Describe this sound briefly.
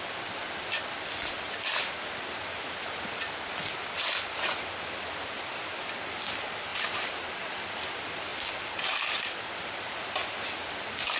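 Insects droning steadily at a high pitch.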